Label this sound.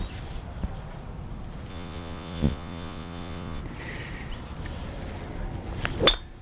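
golf club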